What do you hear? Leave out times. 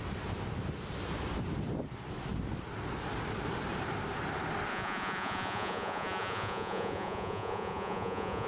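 Wind buffeting the microphone over steady outdoor traffic and engine noise, with no distinct single event.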